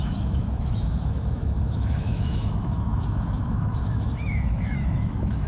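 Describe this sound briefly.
Small birds chirping.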